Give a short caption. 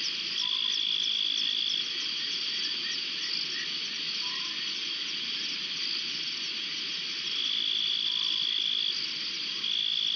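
Night chorus of insects: a steady high trill.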